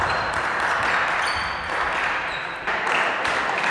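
Table tennis rally: the ball clicks off the bats and the table several times at an uneven pace, over a steady hiss of hall noise.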